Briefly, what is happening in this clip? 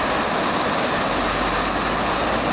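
Horsetail Falls rushing steadily: a constant, even noise of falling water plunging into its pool.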